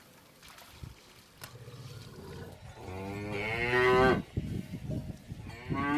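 Cow mooing twice: a long moo that swells over about two seconds, then a shorter moo near the end.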